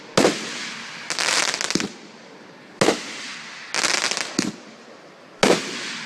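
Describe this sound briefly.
A 500-gram fireworks cake firing shot after shot.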